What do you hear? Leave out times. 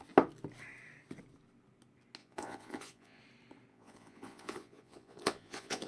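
Cardboard jersey box being handled and turned over.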